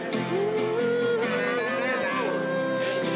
diversa-mente
giornata in piazza DIVERSAMENTE 10 OTTOBRE